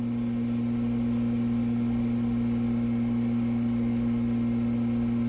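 Subaru-powered Kitfox Model 4 light aircraft's engine and propeller droning steadily in flight, heard from inside the cockpit: an even hum held at one pitch.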